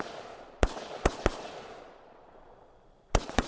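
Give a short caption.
An AR-style semi-automatic rifle firing about two dozen rapid shots in quick groups of two to four, each crack trailing off in a long echo.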